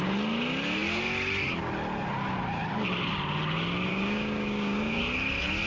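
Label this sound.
drift car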